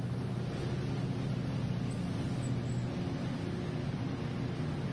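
Metrolink commuter train of bilevel cars rolling along the station platform. There is a steady low hum from its MP36PH3-C diesel-electric locomotive over an even rumble of wheels on rail.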